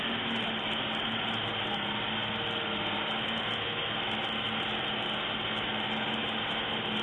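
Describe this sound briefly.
Vehicle engine running steadily with road and cabin noise, heard from inside the vehicle on a rough gravel road: a constant low hum with a steady high whine above it.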